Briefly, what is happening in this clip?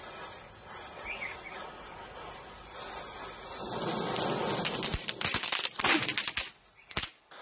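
Burning matchstick chain flaring and hissing, broken by about eight sharp firecracker bangs at irregular intervals as small bijli crackers along the chain go off.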